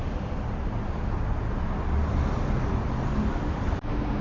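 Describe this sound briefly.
Street ambience of steady road traffic on a city boulevard, a continuous low rumble of passing cars.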